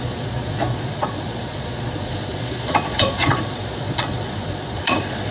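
New brake pads being pushed into a Mercedes W203 front caliper bracket, their steel backing plates clicking against the pad retainer clips: a few light clicks, then a cluster of sharper clacks, the loudest about five seconds in.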